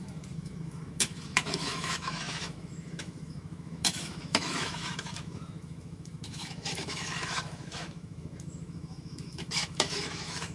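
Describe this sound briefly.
A metal ladle stirring kadhi with pakoras in an aluminium pot.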